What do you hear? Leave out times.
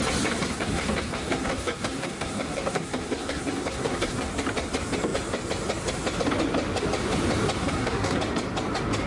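Carriages of a 15-inch-gauge steam train rolling slowly past, with a steady run of clicks as the wheels cross the rail joints.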